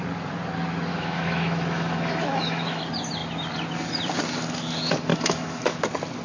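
Steady low hum of a car's cabin, with a handful of sharp clicks and knocks clustered about four and a half to five and a half seconds in.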